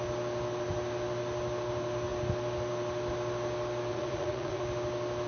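Steady electrical hum with a faint hiss, unchanging throughout.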